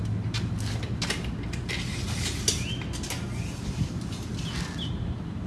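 Steel tape measure being handled against a wooden 4x4 post: scattered clicks and rattles, with a longer sliding rasp about one and a half seconds in.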